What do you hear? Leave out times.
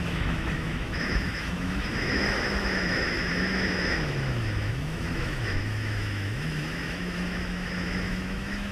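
Kawasaki Jet Ski's engine running under way, its pitch repeatedly dropping and climbing again as the throttle is eased off and opened, over a constant rush of water and spray.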